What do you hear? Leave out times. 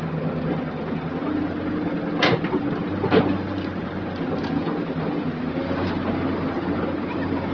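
Diesel excavator engine running steadily close by.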